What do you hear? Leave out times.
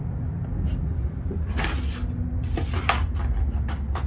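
Light handling noises from hands working craft materials on a cutting mat.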